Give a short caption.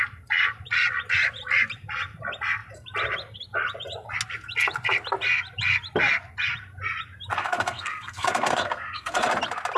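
Bangkok game chickens, a hen and her newly hatched chicks, giving short repeated calls.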